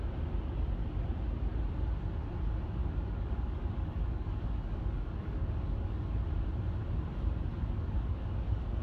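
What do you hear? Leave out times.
Steady engine and road rumble heard from inside a car cabin while driving through a road tunnel.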